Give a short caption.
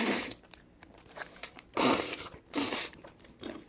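Close-miked chewing of a mouthful of seafood: soft wet chewing clicks throughout.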